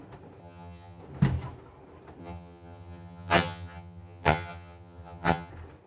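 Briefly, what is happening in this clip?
Plastic snap clips of a Dell Inspiron 15 3000 laptop's bottom cover popping loose one by one as the cover is pried off.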